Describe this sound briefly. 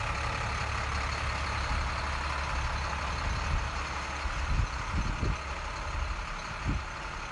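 Diesel engine of a 2007 International 7400 truck idling steadily, with irregular low rumbles over it.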